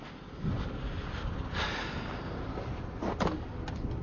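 Pickup truck's rear cab door being opened over a steady low rumble. There is a noisy clunk about two seconds in, then two short falling squeaks.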